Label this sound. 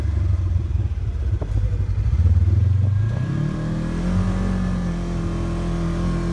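UTV engine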